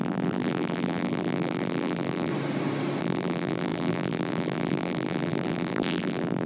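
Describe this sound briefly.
Automatic door spray painting machine running: a steady hiss of spraying over a steady motor hum.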